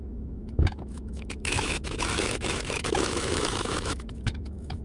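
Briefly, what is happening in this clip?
Sesame salt shaken from a plastic shaker bottle over blanched spinach in a stainless steel bowl.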